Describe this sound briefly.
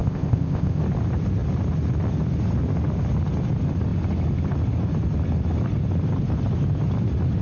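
Steady low drone of a vehicle travelling at an even speed on a gravel road, engine and tyres running together.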